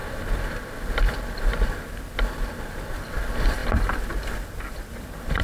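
Mountain bike rolling down a dry, rocky dirt trail: a rattling clatter from the bike and tyres over a low rumble, with two sharp knocks as the wheels hit bumps, the loudest about three and a half seconds in where it crosses a wooden plank ramp and another about a second and a half later.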